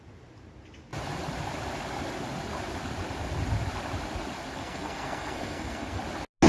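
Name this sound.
river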